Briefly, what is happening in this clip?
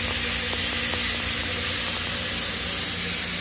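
Steady machine hum and hiss from a powered-up Mazak Integrex 100-IV ST CNC turn-mill lathe, with several steady tones.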